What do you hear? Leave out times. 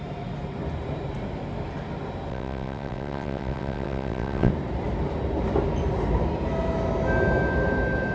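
Alstom Metropolis C830 metro train pulling away from a station and accelerating, heard from inside the car. The traction motors give a whine that rises in pitch over a growing rumble of wheels on rail.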